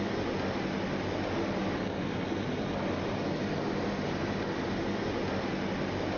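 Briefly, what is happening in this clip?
Puffed-snack plant machinery running: extruder, conveyors and tumbling drum give a loud, steady, even whirring noise with a faint low hum, without let-up.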